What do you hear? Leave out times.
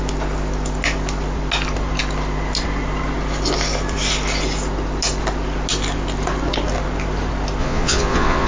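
Close-miked mouth sounds of eating chicken feet: sharp, irregular smacks and clicks of lips, tongue and teeth, with softer wet chewing between them.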